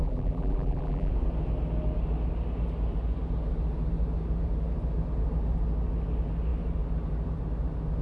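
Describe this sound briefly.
Steady engine drone and tyre rumble heard inside the cab of a 1-ton delivery truck cruising on a highway.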